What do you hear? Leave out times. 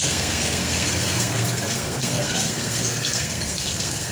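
Cats eating wet food, perhaps with goat milk, from plastic bowls: a steady run of small wet clicks and smacks from chewing and lapping.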